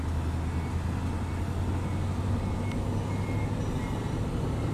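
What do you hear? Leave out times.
A 1953 Oldsmobile Super 88's 303 cubic inch V8 running steadily as the car drives along, heard from inside the cabin with road noise.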